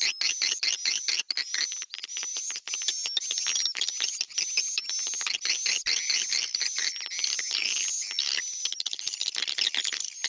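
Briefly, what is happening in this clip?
Recorded swiftlet (walet) lure sound for a swiftlet house, the 'tarik' calling sound mixed with the 'inap' roosting sound: dense, rapid clicking under a steady run of high, repeated twittering chirps.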